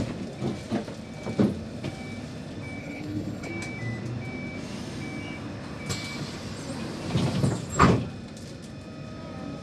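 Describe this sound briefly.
BN Kusttram coastal tram at a stop: a row of about seven short, even beeps at one pitch, the door-closing warning, among clunks and knocks of the doors.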